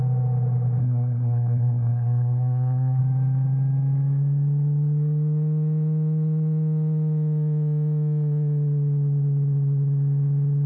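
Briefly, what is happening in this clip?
Motorcycle engine running hard through a string of bends.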